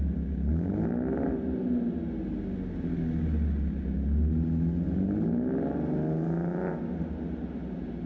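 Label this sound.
car engine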